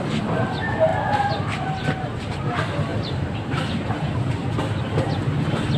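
Chickens clucking in the distance: short calls, mostly in the first half, over a steady low hum and scattered light knocks.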